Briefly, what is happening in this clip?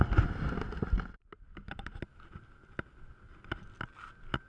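A plastic bag of ice being handled, crinkling with many sharp, irregular clicks over a steady high hum.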